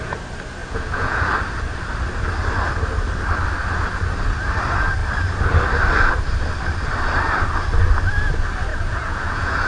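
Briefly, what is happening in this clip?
Snowboard sliding and carving over snow, a continuous scraping hiss that swells and eases with the turns, with wind rumbling on the camera microphone.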